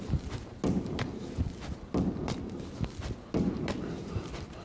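Lacrosse wall ball: a rubber ball smacks a block wall four times, about once every second and a half. Each hit is followed a moment later by a quieter catch in the stick's pocket. The hits echo in a large hall.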